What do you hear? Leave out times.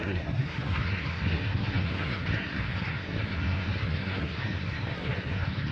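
Car driving along a wet, flooded road, heard from inside the cabin.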